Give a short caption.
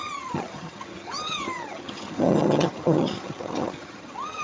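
Young kittens mewing.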